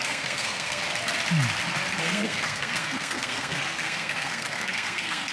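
Applause from deputies in a parliament chamber: steady hand clapping with no break, with faint voices underneath.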